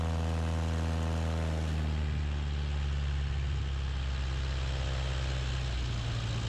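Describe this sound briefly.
Kitfox 5 light aircraft's engine and propeller running at high power with a steady rush of wind.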